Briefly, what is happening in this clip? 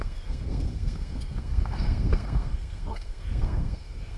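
Wind buffeting the microphone with a steady low rumble, over the crunch and thud of boots plunging through deep snow on a steep climb.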